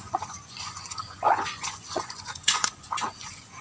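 A hand squeezing and kneading pounded andrographis leaves in water in a clay mortar, making irregular wet squelches and small splashes as the green juice is wrung out.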